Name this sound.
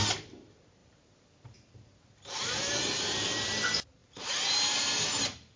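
power drill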